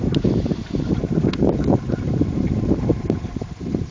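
Wind buffeting the camera's microphone: an uneven, gusting low noise.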